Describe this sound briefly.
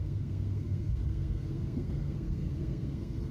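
Cabin noise inside a Boeing 737-700 with its CFM56 engines running.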